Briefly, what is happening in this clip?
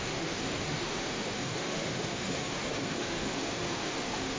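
Small rocky forest stream flowing over stones: a steady rush of running water.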